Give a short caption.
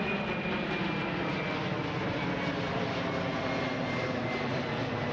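Airbus A340-600's four Rolls-Royce Trent 500 jet engines.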